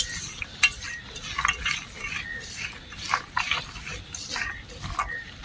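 A hand mixing peanuts into a wet gram-flour batter in a steel bowl: faint, irregular wet squelching and clicking of the coated nuts against each other and the bowl.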